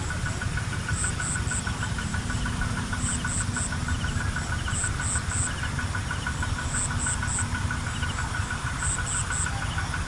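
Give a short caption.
Insects calling in a rice field: a steady fast trill.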